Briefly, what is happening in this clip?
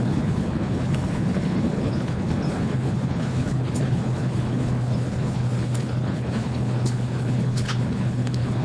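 Steady cabin rumble inside a Boeing 767-300 taxiing on the ground after landing: its twin jet engines running low with the wheels rolling, and a faint steady hum over the low drone.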